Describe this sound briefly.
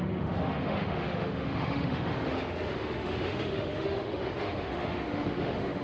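Two Republic P-47 Thunderbolts' Pratt & Whitney R-2800 radial engines and propellers running steadily as the pair flies by in formation.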